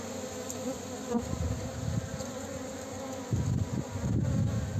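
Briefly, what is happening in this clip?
Bee buzzing in a steady drone.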